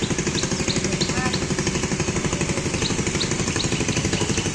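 A small engine running steadily with a fast, even putter that does not change.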